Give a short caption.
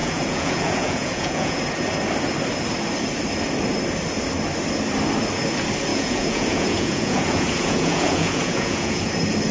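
Homogenizer mixer tank running, its motor-driven paddle agitator churning liquid in a stainless steel tank with a steady mechanical noise.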